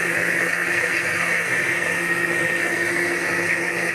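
Electric blender running steadily at full speed, blending a strawberry milkshake.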